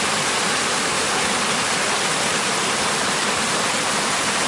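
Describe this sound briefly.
Mountain valley stream with water rushing steadily: a loud, even hiss that holds without change.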